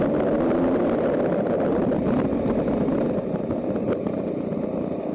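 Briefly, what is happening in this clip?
Triumph motorcycle engine running while the bike rides on gravel.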